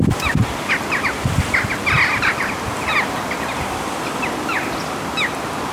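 Birds calling: many short, falling calls, several a second, thinning out and stopping about five seconds in. A few low thumps in the first two seconds, the loudest right at the start.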